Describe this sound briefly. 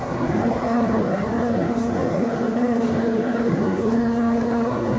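Haeusler three-roll plate bending machine running, a steady machine hum.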